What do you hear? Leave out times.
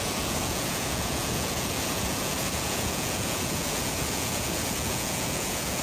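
Floodwater rushing through a swollen creek and a concrete flood-control channel.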